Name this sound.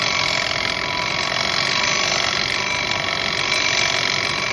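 alarm clock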